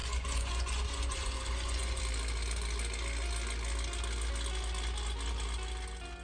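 Dodge Challenger's engine idling with a loud, deep rumble, cut off suddenly near the end.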